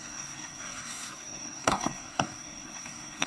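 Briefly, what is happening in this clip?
Handling noise of a folded multi-tool: nylon sheath rustling and a series of light metal clicks.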